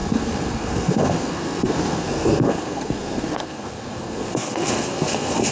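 Footsteps going down stone steps, an uneven series of short scuffing knocks about one every half to one second.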